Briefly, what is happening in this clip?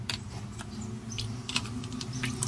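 Scattered clicks, taps and small splashes as a glass kerosene-lamp fount is handled in a plastic basin of water and dish soap is squeezed out of a plastic bottle, over a steady low hum.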